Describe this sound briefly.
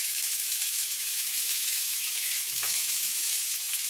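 Chopped okra frying in oil in a steel pan on a gas stove, a steady sizzling hiss throughout, with a couple of faint clicks.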